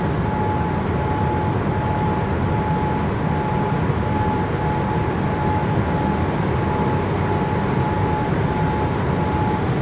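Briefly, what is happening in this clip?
Jet airliner cabin noise during the climb after takeoff: a steady, deep roar of engines and airflow with a steady high whine running through it.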